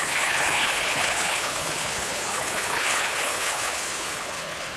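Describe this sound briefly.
Sodi RT8 rental karts' four-stroke engines running past on a wet track, with a steady hiss of tyres on the wet asphalt.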